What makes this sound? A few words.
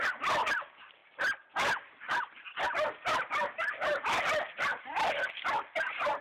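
dog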